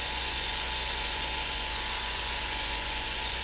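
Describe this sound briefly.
High-pressure drain jetter running steadily while its hose and nozzle are fed down a greasy restaurant drain, a continuous machine drone with water hiss.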